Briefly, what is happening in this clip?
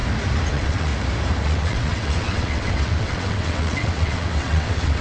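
Norfolk Southern freight train's open-top hopper cars rolling past on the rails: a steady rumble of wheels on track.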